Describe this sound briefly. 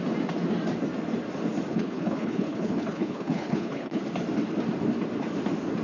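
A train running along the track, a steady rumble with scattered clicks that grows gradually louder.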